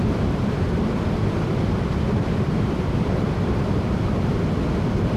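Small waterfall pouring into a rock pool: a steady rushing of water.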